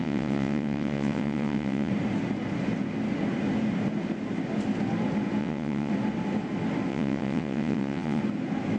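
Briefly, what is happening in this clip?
Steady low rumble inside the cabin of a Boeing 777-300ER taxiing after landing, its GE90 engines at idle.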